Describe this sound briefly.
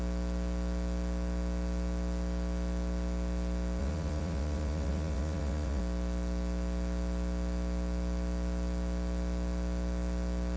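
Steady electrical hum with a low buzz and background hiss, unchanging throughout, with no voice or other event.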